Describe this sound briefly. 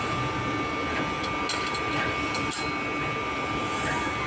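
Steady machinery hum with a constant whine, typical of running pumps and motors at a pumping station. A few sharp metal clinks from wrenches on flange bolts.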